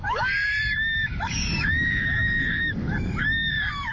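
Riders on a slingshot catapult ride screaming as they are flung upward: about four long, high-pitched screams in a row, over a low rush of wind on the ride-mounted microphone.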